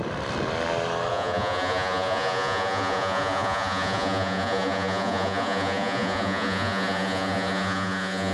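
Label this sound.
paramotor engine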